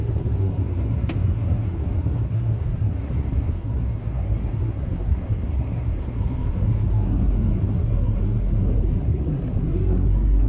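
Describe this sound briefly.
Truck engine and road noise heard from inside the cab while driving.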